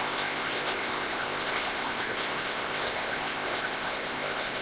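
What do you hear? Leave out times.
Steady rain falling on leafy foliage, an even rushing hiss with scattered ticks of close drops striking leaves.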